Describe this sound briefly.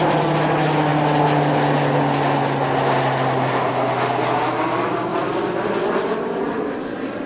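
Beechcraft T-6 Texan II's turboprop engine and propeller running steadily on approach with the landing gear down.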